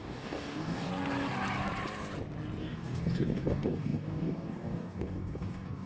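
Drift cars' engines revving and falling back as the cars slide through a corner, with tyres squealing about a half to two and a half seconds in.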